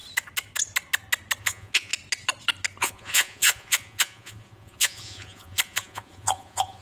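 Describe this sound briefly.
Fischer's lovebirds calling.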